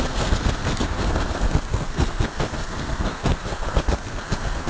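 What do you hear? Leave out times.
Wind buffeting the microphone of a bumper-mounted camera on a 1988 BMW 325is at track speed, mixed with the car's road and engine noise; no clear engine note stands out.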